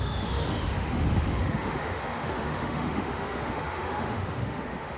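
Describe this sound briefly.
JR Shikoku 2700 series diesel multiple unit pulling away from a station.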